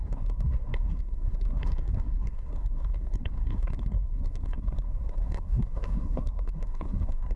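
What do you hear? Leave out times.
Car driving along a rutted dirt road, heard from inside the cabin. A steady low rumble of engine and tyres on the dirt, with a few small knocks and rattles.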